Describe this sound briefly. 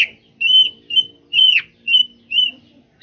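Caged drongo (srigunting) singing in full voice: rapid runs of short, sharp chattering notes in phrases with brief pauses, a few notes sliding downward.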